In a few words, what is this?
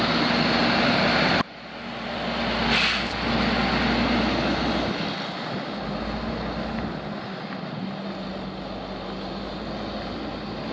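diesel engine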